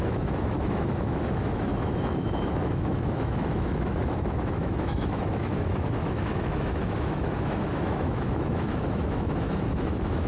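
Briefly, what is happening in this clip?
Motor scooter riding along a road: steady wind rush on the microphone over the scooter's engine and tyre noise, with no marked change.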